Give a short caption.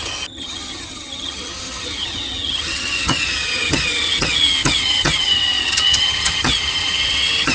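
Hyundai 12-volt cordless drill-driver running from a computer ATX power supply in place of its battery, driving a screw into a wooden beam. The motor whine rises and falls in pitch with the trigger and the load, with a series of sharp clicks.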